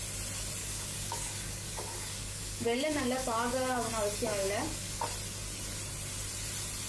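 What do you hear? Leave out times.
Grated coconut and jaggery sizzling in a nonstick pan while a wooden spatula stirs and scrapes through it, with scattered light taps of the spatula against the pan. The jaggery is melting into the coconut as the sweet filling cooks, with no water added.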